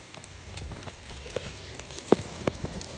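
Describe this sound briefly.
Rain falling on the forest floor and leaves.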